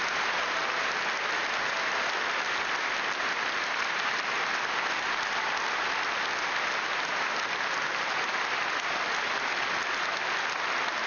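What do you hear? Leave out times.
Large audience applauding in a long, steady ovation of dense clapping that does not let up.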